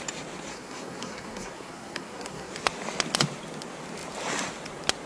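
Handling sounds over a faint steady outdoor hiss: a few light clicks and knocks a little past halfway, then a brief rustle of clothing about three-quarters in, as a wooden cup of coffee is picked up off the snow.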